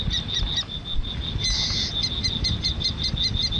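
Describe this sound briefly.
Night-time frog and insect chorus: a steady high-pitched drone.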